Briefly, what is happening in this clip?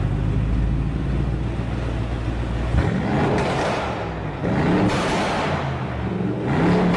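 Mercedes-AMG G63's twin-turbo V8 through a catless Fi valvetronic exhaust with the particulate filter deleted. It holds a steady fast idle after a cold start.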